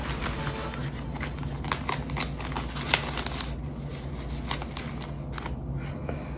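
Sticker sheets and paper being handled on a desk: scattered light rustles and small clicks over a low steady hum.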